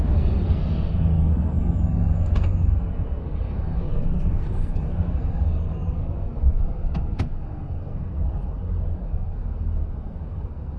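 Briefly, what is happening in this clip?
Cab noise of a Volvo FH 500 Aero truck slowing on a wet road.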